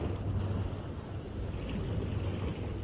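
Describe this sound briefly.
Sea waves washing and foaming against the shoreline rocks, with wind buffeting the microphone.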